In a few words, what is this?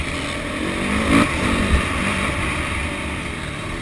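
dirt bike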